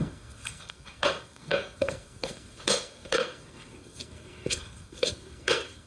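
A kitchen utensil knocking and scraping against a mixing bowl as soft dough is turned out of it: a dozen or so sharp, irregular taps.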